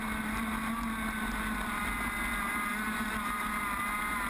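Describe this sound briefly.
Enforcer Crackerbox RC boat's engine running at speed, a steady high-revving note whose pitch wavers slightly, over the hiss of spray off the hull, heard from onboard the boat.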